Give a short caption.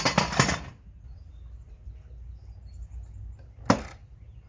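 A metal motorcycle rear paddock stand being moved on a concrete driveway.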